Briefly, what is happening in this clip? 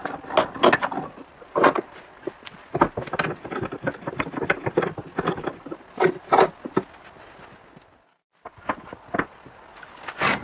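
Hardwood boards and steel bar clamps being handled on a clamping table: a string of wooden knocks and metal clacks.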